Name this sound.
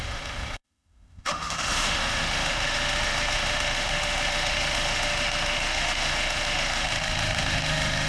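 jeep engine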